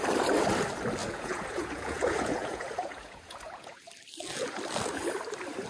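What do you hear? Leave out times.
River water splashing and swishing around a person wading through the current, in repeated surges from the strides.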